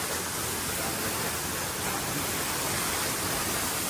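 Steady rush of a river waterfall pouring into a rock pool, the water churning white at its foot.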